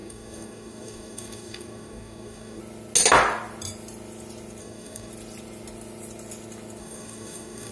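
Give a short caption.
Wire balloon whisk beating pancake batter in a glass mixing bowl.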